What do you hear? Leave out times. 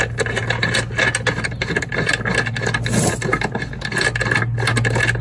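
Ratchet wrench clicking in quick, uneven runs as the clutch puller bolt is backed out of the Gator's drive clutch, over a steady low hum.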